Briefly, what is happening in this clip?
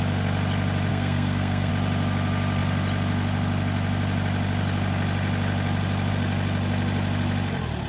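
Hyster H2.50XL diesel forklift engine running steadily while the triplex mast is hydraulically raised.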